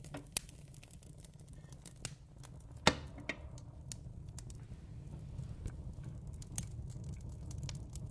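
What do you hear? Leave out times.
Wood fire crackling: irregular sharp pops and snaps over a low, steady rumble of burning flames.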